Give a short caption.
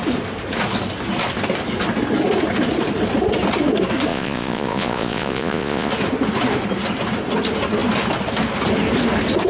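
A flock of racing pigeons cooing, low warbling coos overlapping one another, with scattered sharp taps.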